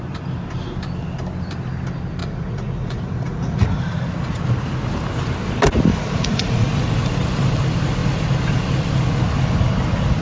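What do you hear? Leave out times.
2004 GMC Yukon Denali's 6.0-litre V8 idling steadily.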